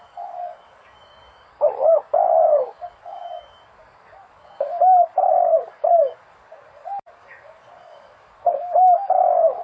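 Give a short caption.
Zebra dove cooing.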